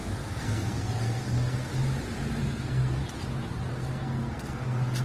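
Steady low hum of a motor vehicle engine, with road traffic noise over a constant outdoor background.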